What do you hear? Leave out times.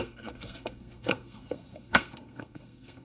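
Handling sounds at an embroidery machine.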